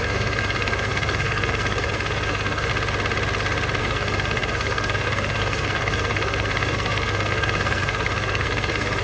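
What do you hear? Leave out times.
A steady mechanical drone with a constant hum and hiss that does not change.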